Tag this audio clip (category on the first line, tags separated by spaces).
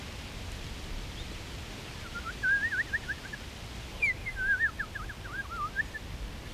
Soundscapes > Nature
ambiance ambience ambient bird birds birdsong field-recording forest nature spring trees wind